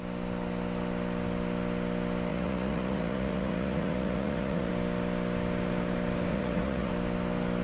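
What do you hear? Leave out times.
Steady electrical hum made of several even tones.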